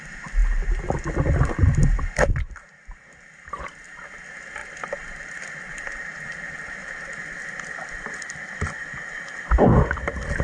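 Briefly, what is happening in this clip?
Underwater sound of a speargun shot.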